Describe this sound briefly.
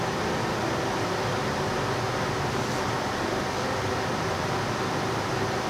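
Steady mechanical hum of room noise, like a running fan.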